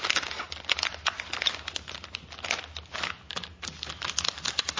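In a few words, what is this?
plastic packaging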